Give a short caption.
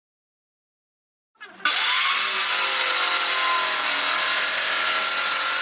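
Marcrist Extreme 355 chop saw, a 2300-watt motor driving a 355 mm diamond blade, cutting dry through metal stock in three separate, steady cuts with dead silence between them.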